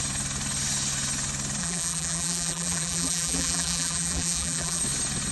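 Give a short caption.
Turbine helicopter running on the ground with its rotor turning: a steady high turbine whine over a low hum.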